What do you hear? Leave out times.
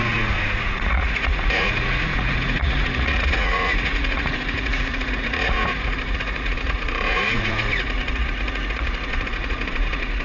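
Derbi Senda moped's engine running as it is ridden.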